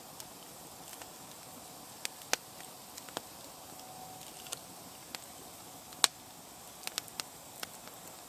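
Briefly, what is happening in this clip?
Wood campfire crackling, with sharp irregular pops over a steady faint hiss.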